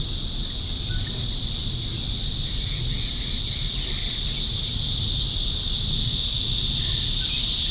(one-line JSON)
{"title": "中路復育公園, Taoyuan Dist. - under the tree", "date": "2017-07-05 17:09:00", "description": "Cicadas and birds, under the tree", "latitude": "24.96", "longitude": "121.29", "altitude": "117", "timezone": "Asia/Taipei"}